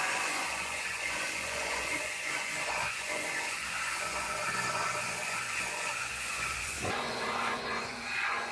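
Pneumatic belt sander grinding the sheet-metal edge of a car's rear body panel: a steady, loud, hissing grind. About seven seconds in it gives way to a steadier, pitched buzz of a pneumatic air saw starting to cut the panel.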